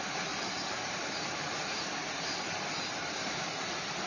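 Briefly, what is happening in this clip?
Steady, even rush of a narrow waterfall about ten-odd metres high plunging into a pool.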